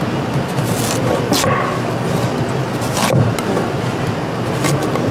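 Chef's knife chopping through a large white Korean radish onto a wooden cutting board: separate sharp knocks about a second and a half apart.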